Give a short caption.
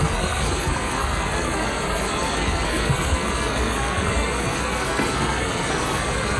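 Heavy rain falling in a steady hiss, with a few low thumps.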